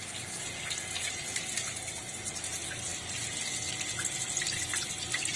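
Tap water running steadily and splashing onto a tiled floor, with scratchy strokes of a toothbrush scrubbing a live mud crab's shell to clean out the mud.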